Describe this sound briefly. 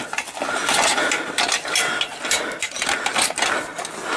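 Irregular rapid clicking and rattling, mechanical-sounding.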